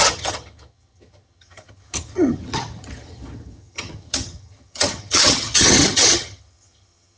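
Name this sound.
power drill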